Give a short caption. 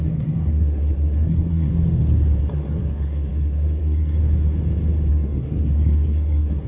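Steady low road and engine rumble heard from inside a moving vehicle's cabin.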